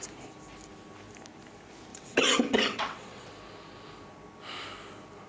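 A man coughing, two harsh coughs in quick succession about two seconds in, followed by a fainter breathy sound near the end.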